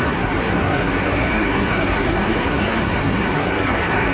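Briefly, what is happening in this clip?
A Great Western Railway Hitachi Class 800-series intercity train moving slowly past.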